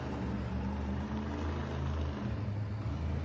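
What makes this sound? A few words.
monster truck engine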